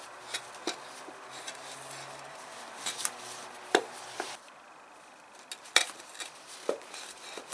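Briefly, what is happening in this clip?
Rubber wheelbarrow tire being worked by hand onto its soaped steel rim: scattered knocks, scrapes and rubbing of rubber against metal.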